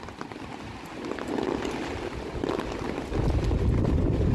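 Gusty typhoon wind buffeting the microphone, with a low rumble that rises about three seconds in, and scattered faint taps.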